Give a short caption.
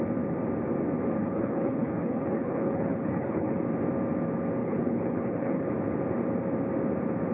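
Cabin noise of an Airbus A320 climbing after takeoff: a steady rush of jet engine and airflow noise heard inside the cabin, with a couple of constant tones running through it.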